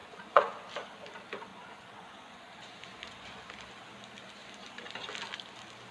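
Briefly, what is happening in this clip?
Wooden spatula and plastic rice paddle stirring and tossing fried rice in a nonstick pan: soft scrapes and taps against the pan.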